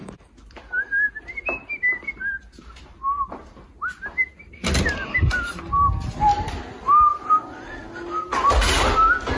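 A person whistling a tune, one clear note at a time moving up and down. Handling and rustling noise comes in about halfway and again near the end, the loudest of it shortly before the end.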